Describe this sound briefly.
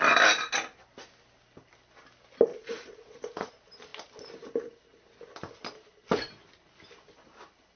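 Irregular metal clinks, clanks and knocks as a small mower wheel is lifted off and set back onto the steel spindle of a mini tire changer.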